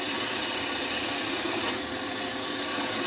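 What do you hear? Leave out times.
Wood lathe spinning a wooden bowl blank while a turning tool cuts it: a continuous shaving, rasping noise over a faint steady motor hum, which briefly dips a few times as the cut is broken.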